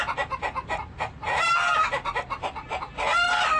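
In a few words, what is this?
chicken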